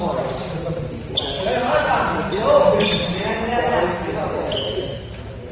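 Badminton rackets striking a shuttlecock: about four sharp hits with a short ringing ping, roughly a second and a half apart, the one about three seconds in the loudest. Voices of people chatting carry on underneath, echoing in a large hall.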